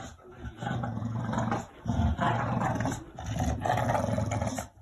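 Dog growling in play, in three rough bouts about a second or more each.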